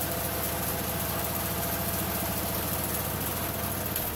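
Allis-Chalmers 712H garden tractor engine running steadily under load from the hydrostatic pump, which is circulating fresh oil through the transmission; the engine is bogging slightly because the pump is moving oil. Its note drops near the end.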